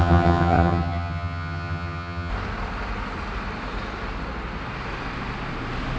Schönebeck, Essen, Deutschland - essen, heissener str, train bridge
Unter einer Eisenbahnbrücke. Der Klang von vorbeifahrenden Fahrzeugen und Fahrradfahrern auf der Straße und darüber hinweg fahrenden Zügen.
Under a railway bridge. The sound of passing by street traffic and the sound of the trains passing the bridge.
Projekt - Stadtklang//: Hörorte - topographic field recordings and social ambiences
Essen, Germany, 14 May 2014